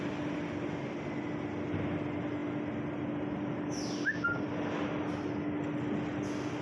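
Steady running noise of plywood mill machinery, with a constant low hum throughout. A short hiss and a brief squeak come about three and a half seconds in.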